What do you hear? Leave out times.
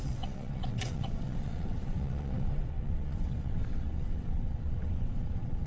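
Steady low rumble of engine and road noise inside a vehicle's cab while driving on the highway with a boat trailer in tow, with scattered light clicks and knocks from the ride.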